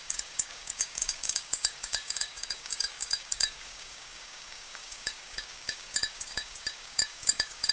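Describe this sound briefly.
A glass of milk tapped in quick, light, irregular taps, each with a faint bright ring of the glass.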